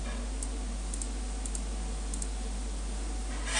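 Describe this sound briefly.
Scattered computer mouse clicks, short and irregular, over a steady microphone hiss and low electrical hum.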